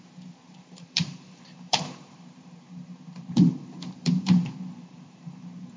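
Computer keyboard keys being typed, a series of irregular clicks with several louder keystrokes, over a steady low hum.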